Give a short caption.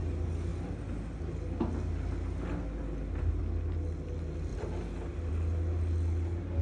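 Diesel engine of earthmoving machinery running steadily, with irregular metallic clanks and knocks over it.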